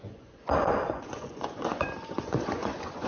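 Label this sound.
popcorn bag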